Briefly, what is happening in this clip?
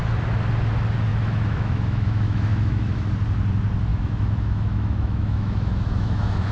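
Ocean waves washing onto a beach.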